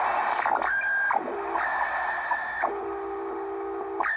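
Shortwave receiver audio from a Tecsun PL-600 being tuned in SSB mode: hiss and static with a high whistle and a lower pair of heterodyne tones that jump to new pitches or drop out as the frequency steps up. The PL-600's analog PLL tuner gives no chuffing or muting between steps.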